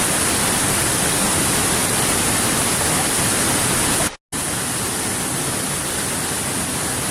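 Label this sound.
nature ambience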